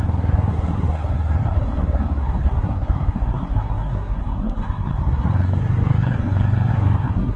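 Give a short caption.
Parallel-twin motorcycle engine running on the move, a steady low hum under riding noise, its note shifting a few times.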